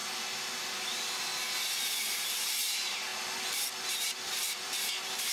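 Skil PWRCORE 20 XP 2x20V rear-handle circular saw with a 24-tooth framing blade cutting slices off a 4x4 post. At first it is one steady cut, then from about two and a half seconds in it breaks into many short cuts in quick succession.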